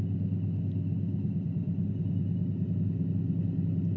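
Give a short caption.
Electric potter's wheel motor humming steadily while hard, wet clay is centred and coned up by hand on the spinning wheel head.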